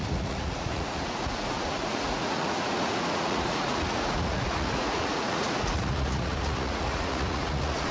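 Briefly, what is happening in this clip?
Fast mountain stream rushing over rocks in white-water rapids just below a footbridge: a loud, steady rush of water with no break.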